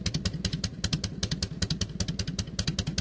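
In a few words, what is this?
motorcycle engine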